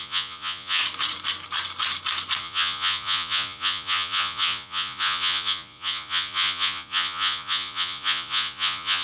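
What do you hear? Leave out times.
Manual toothbrush scrubbing teeth with rapid back-and-forth strokes, a bristly scraping.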